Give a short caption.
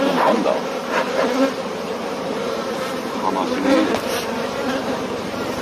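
Honeybees buzzing around an open hive: a steady hum, with single bees' buzz rising and falling close by now and then. A few sharp knocks come as the hive's wooden frames and boxes are handled.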